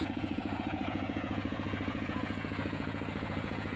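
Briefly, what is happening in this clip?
Engine-driven homemade circular sawmill running steadily while its blade rips through coconut-wood timber.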